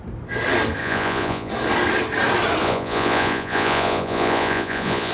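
Large two-handled stone saw (a frig bob) cutting a block of Bath stone by hand in steady back-and-forth strokes, about eight of them starting under half a second in, each a gritty scraping, with a faint steady high tone running under the strokes.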